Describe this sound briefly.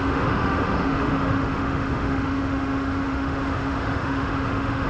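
Jet ski running at a steady speed: a constant engine drone over a rushing hiss of water and air.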